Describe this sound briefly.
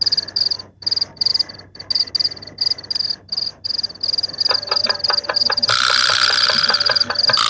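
Night chorus of frogs croaking over a steady, rapidly pulsing high insect trill.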